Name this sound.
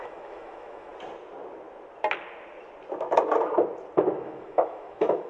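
room ambience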